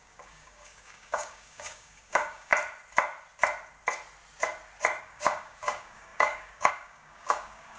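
Repeated sharp strikes on a kitchen cutting board, about two a second, starting about a second in.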